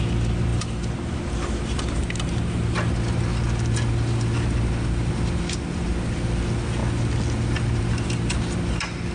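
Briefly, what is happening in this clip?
Irregular small clicks and rattles of a new rubber timing belt being worked by hand around the crankshaft gear of a Volvo five-cylinder engine, over a steady low background hum.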